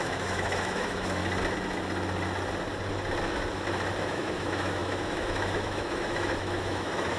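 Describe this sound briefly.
Rice combine harvester's diesel engine running steadily, its low hum pulsing in a regular beat.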